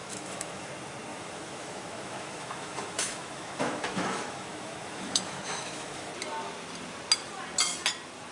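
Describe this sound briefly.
A metal ladle scooping broth from a large metal pan of stew, clinking and knocking now and then against the pan and ceramic bowls, over background voices.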